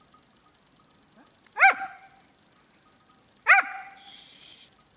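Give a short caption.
Dog whining briefly.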